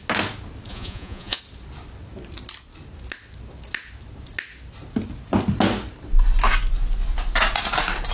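Glass being cut with hand-held mosaic glass nippers: a series of sharp snaps, each cut spaced about half a second to a second apart. About four and a half seconds in they give way to clinking and rustling as the cut glass pieces are handled on the table.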